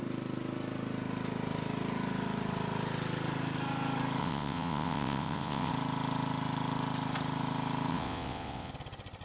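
Agway riding lawn tractor's engine running steadily. About seven and a half seconds in it shuts off and winds down, the pulses slowing and fading.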